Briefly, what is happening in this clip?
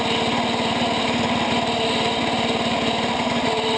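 International Cub Cadet 80 garden tractor's single-cylinder Kohler engine running steadily as the tractor drives over rough woodland ground, heard close to the engine.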